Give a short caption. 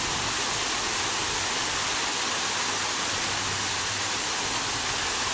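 Small waterfall cascading down a rock face into a pool: a steady, unbroken rush of falling and splashing water.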